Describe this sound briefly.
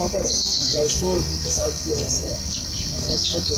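Red-whiskered bulbul nestlings giving scattered short, high begging chirps as they are fed, over a steady high-pitched drone of crickets.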